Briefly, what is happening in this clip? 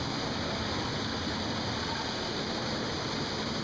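Automatic car wash spraying water and foam onto a car: a steady, loud hiss of spray jets, with a low hum of wash machinery underneath.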